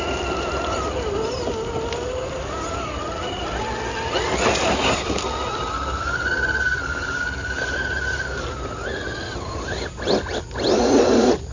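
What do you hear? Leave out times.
Electric motor and gear whine of radio-controlled scale crawlers, the pitch rising and falling with the throttle as they climb over roots.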